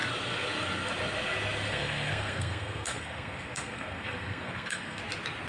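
A few sharp, irregularly spaced plastic clicks as a quartz clock movement's plastic case is handled and pried open, the loudest about three seconds in, over a steady background hiss.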